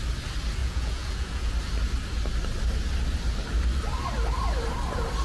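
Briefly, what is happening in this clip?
Steady low rumble and hiss of traffic.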